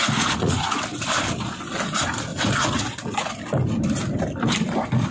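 Irregular rustling, clicks and knocks of a fishing net and fresh-caught fish being handled and emptied into a plastic fish box.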